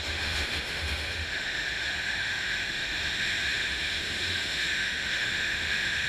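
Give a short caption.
Racing kart engine running hard on a lap, heard from onboard with a high, steady engine note over a low rumble. The note dips briefly a few times.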